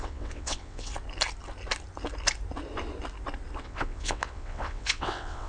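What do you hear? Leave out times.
Close-miked eating of spicy fried skewers.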